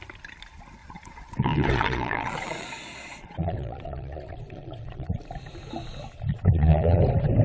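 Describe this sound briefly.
Scuba diver breathing through a regulator underwater.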